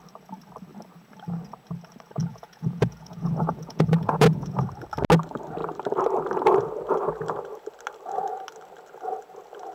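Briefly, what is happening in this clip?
Muffled underwater noise from a spearfisher's camera: water swishing past as the diver moves.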